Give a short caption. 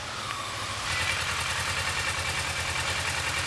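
Motorcycle engine running at low speed as the bike rides in and pulls up.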